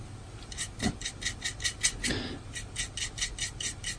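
A small flat paintbrush scrubbing quickly over the painted plastic tail of a scale model aircraft, working in oil weathering streaks, with faint, even strokes about five a second. A few soft low thumps come in between.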